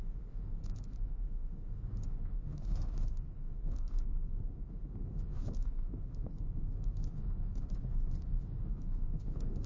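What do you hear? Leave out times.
Car driving on a dirt and gravel track, heard from inside the cabin: a steady low rumble of tyres and engine, with frequent clicks and knocks as the car rides over the rough surface.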